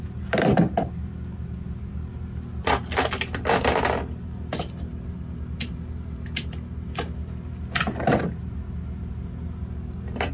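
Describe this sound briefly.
Die-cast toy cars knocking and clattering against hard plastic containers as they are handled.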